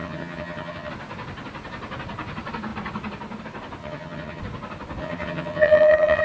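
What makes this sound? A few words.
steam train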